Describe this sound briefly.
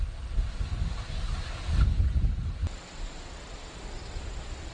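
Wind buffeting the microphone: a loud, gusty low rumble that swells and fades irregularly.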